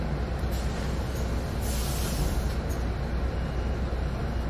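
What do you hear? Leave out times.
Cabin sound of a Solaris Urbino 18 III articulated city bus on the move: its DAF PR265U1 diesel engine running with a steady low rumble and road noise.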